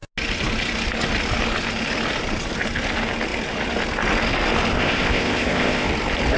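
Steady rushing noise of a mountain bike ridden along a gravel trail: tyres rolling on gravel and wind over the camera microphone, with small rattles and clicks. It cuts out for a moment just under half a second in, then gets louder from about four seconds in.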